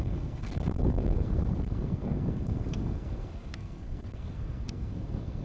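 Strong wind buffeting the microphone over choppy sea, gusting harder about half a second in, with a few faint clicks.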